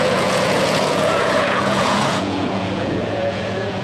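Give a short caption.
Turbo-diesel racing truck engines running at speed on a circuit.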